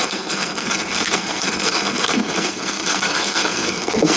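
Crinkly white wrapping being pulled off and crumpled while unwrapping a new handbag: an irregular run of crackles and rustles, loudest about two seconds in and again near the end.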